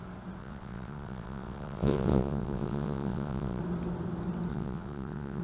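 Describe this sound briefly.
Traffic on the bridge overhead: a steady low hum and rumble.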